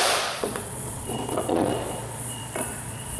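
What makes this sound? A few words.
impact wrench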